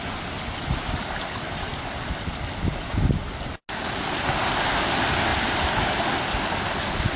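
Seawater washing and surging through a narrow channel in coral rock, with low gusts of wind on the microphone. The sound drops out for a moment about three and a half seconds in. Then a wave swells up and rushes through, easing off near the end.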